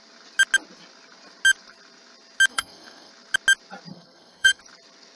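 Countdown timer beeping: one short, high beep each second, a few of them in quick pairs.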